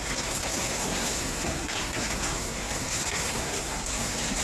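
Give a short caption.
Heavy rain with hail coming down, a steady hiss broken by many sharp clicks of hailstones striking.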